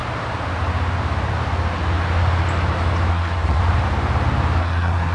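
A steady low mechanical rumble, swelling about half a second in and then holding steady.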